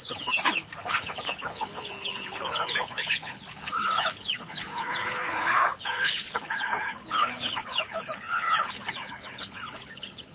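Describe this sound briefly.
A flock of heritage chickens clucking at feeding time, many short calls overlapping without a break.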